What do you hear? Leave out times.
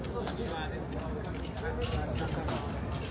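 Bystanders talking in the background.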